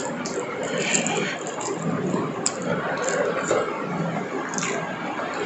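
A hand mixing and kneading cooked rice with curry on a stainless steel plate: faint soft wet sounds of the rice being pressed, with a few light ticks of fingers against the plate.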